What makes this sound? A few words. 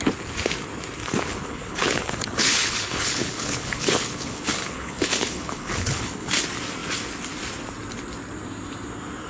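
footsteps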